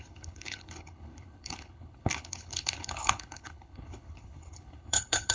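Small plastic bag crinkling and rustling in the hand as 50-micron abrasive grit is shaken out of it onto a granite lapping plate, with a few sharper clicks near the end.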